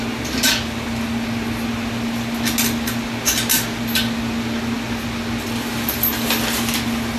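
Scattered small clicks and light metallic rattles of washers and a nut being handled and fitted onto a toilet bowl's fixing bolt by hand, over a steady low hum.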